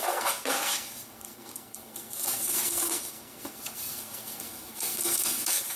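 Coat-hanger wire being handled and threaded through a hole in a sheet of cardboard: clicks, taps and scrapes of the wire against the cardboard and tabletop. These come in three short bouts, at the start, about halfway and near the end.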